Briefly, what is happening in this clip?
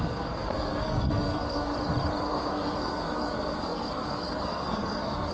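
Field insects chirring steadily in a high, pulsing buzz over a distant, steady jet rumble from a Boeing 777F's GE90 engines at takeoff power, with a few short low thumps.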